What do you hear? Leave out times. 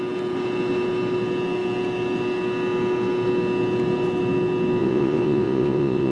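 Cabin noise of a Fokker 70 airliner in flight: the steady drone of its rear-mounted Rolls-Royce Tay turbofans, with a strong constant mid-pitched hum and a fainter high whine over the rush of airflow.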